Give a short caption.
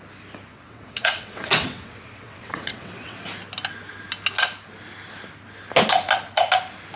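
Irregular clicks, taps and metallic clinks of hand tools and small parts as a Toyota 1UZ-FE VVTi drive-by-wire throttle body is taken apart to pull its motor out.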